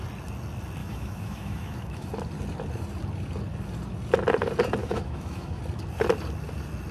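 Riding a bicycle on a paved path: a steady low rumble of tyres and wind on the microphone, with about a second of rattling roughly halfway through and a shorter rattle just after.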